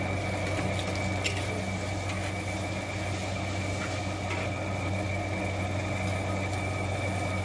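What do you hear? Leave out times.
Stir-frying in a wok.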